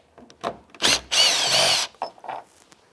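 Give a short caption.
Power drill-driver running in two short bursts.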